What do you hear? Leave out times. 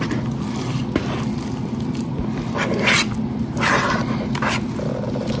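Spatula scraping a thick broccoli, rice and cheese casserole mixture out of a mixing bowl into a glass baking dish: a run of short scrapes and squishes.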